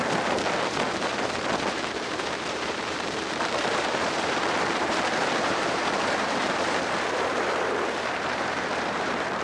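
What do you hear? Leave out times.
Wind rushing over the microphone of a Suzuki SV650 motorcycle under way at a steady speed, with the bike's V-twin engine running underneath.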